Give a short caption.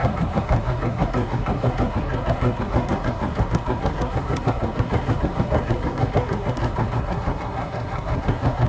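Piston aircraft engine being turned over by its starter without firing, a steady, evenly pulsing cranking sound. The ignition switch is off, so the engine never catches.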